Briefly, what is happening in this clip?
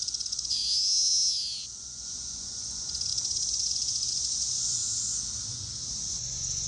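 Brood X periodical cicadas chorusing: a steady high-pitched drone.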